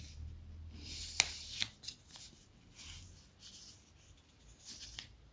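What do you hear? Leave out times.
Origami paper rustling and crinkling as hands fold and crease it, in short scattered crackles.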